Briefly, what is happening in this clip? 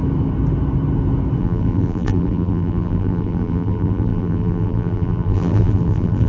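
Boeing 737 MAX 8 landing, heard from the cabin: a steady low rumble.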